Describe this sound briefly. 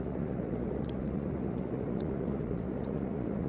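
A steady, loud rushing roar of machinery noise, with scattered light clicks of a hand tool on engine-bay parts.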